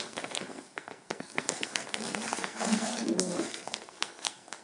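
Sticky frosting-and-powdered-sugar slime being kneaded and pulled apart with bare hands: a steady run of small wet clicks and smacks. A brief low hummed voice sounds in the middle.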